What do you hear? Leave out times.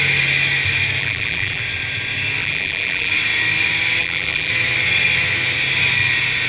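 Snowmobile engine running at trail speed, heard from aboard the sled, its pitch rising and falling gently with the throttle over a steady high hiss.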